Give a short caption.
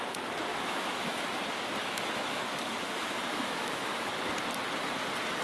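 Steady rushing of a fast-flowing river, an even wash of water noise with faint scattered ticks.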